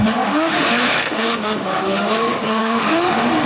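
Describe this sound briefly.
Nissan Silvia drift cars at full throttle, engine revs rising and falling constantly as they slide, with tyres skidding and squealing on wet tarmac.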